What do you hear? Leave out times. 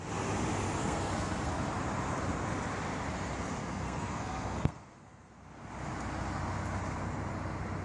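Road traffic noise.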